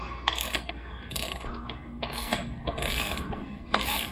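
Hand socket ratchet working the 19 mm front axle of a Suzuki DR650 loose, its pawl clicking in short bursts with each back-stroke, roughly once a second.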